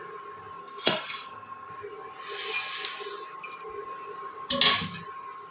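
Water bubbling at a boil in a stainless-steel pot as dry noodles are dropped in, with a brief hiss in the middle. Two sharp metal clinks of the pot and its steel lid, about half a second in and near the end, the second the louder. A steady thin whine runs underneath.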